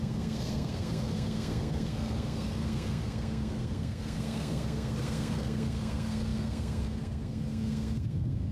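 A boat's engine running with a steady low hum, under wind buffeting the microphone and the rush of water past the hull.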